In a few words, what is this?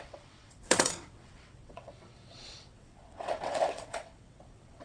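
paintbrushes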